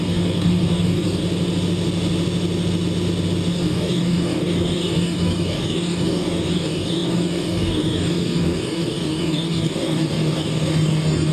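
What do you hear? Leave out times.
TA-4J Skyhawk's Pratt & Whitney J52 turbojet running at high power through takeoff and climb-out, heard from inside the cockpit as a loud, steady drone and whine.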